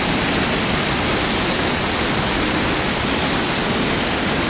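Creek swollen with high water pouring down a waterfall and churning through a rocky pool: a loud, steady rush of water.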